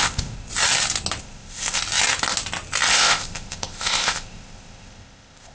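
A wad of cloth rubbed around an oiled frying pan to grease it, making about five hissy scrubbing strokes that stop about three-quarters of the way through.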